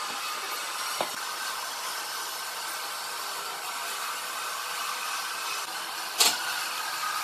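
A steady hiss with a faint hum, and near the end two sharp clicks from a thin wooden stick striking the side of a plastic cup as it stirs mixed two-part epoxy resin.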